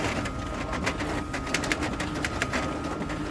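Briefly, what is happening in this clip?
Xerox AltaLink B8055 office copier/printer running a print job: feed rollers and paper path whirring with a steady high whine and rapid clicking and rattling as sheets pass through to the output tray.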